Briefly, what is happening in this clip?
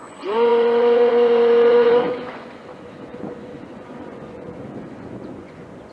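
Tiny TD .020 two-stroke glow engine of a model biplane, running at high speed with a steady, high buzzing note.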